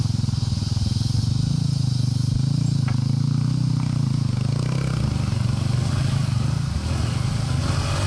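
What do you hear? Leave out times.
Trail motorcycle engine running steadily at low revs, heard from on board while riding a bumpy dirt trail, with rattling and clatter from the rough ground.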